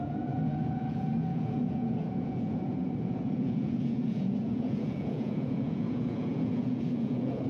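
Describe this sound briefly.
Rhaetian Railway train running past close along the platform: a continuous loud rumble of wheels on track.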